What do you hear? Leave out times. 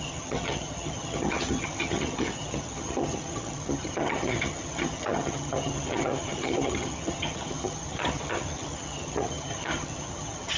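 Scattered light clicks and knocks as a fuel sending unit is worked back into a pickup's fuel tank by hand, over a steady high insect drone.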